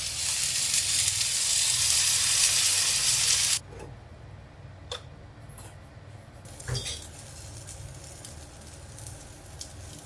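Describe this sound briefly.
Gyoza sizzling in a hot frying pan.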